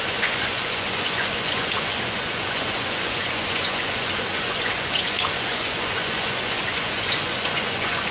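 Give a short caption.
Heavy rain falling steadily: an even hiss with many sharp ticks of single drops striking close by.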